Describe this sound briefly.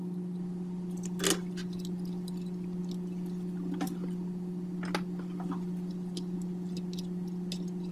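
Scattered small clicks and taps of pliers and small metal tools working on wiring and a circuit board.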